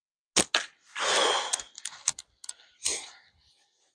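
A slingshot with flat latex bands is shot: a sharp snap of the bands on release, with a second crack right after it as the ammo strikes the target. Small clicks and a further sharp knock follow as the pouch is handled and the next shot is loaded.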